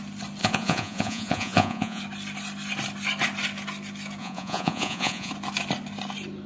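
A metal spoon stirring a thin gram-flour-and-oil batter in a metal bowl, with irregular scraping against the bowl and occasional light clinks.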